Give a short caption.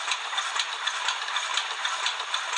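Steam-locomotive operating sound from the DCC sound decoder in a Fleischmann model P 10 steam locomotive: hissing steam with rhythmic chuffs that grow faster and louder.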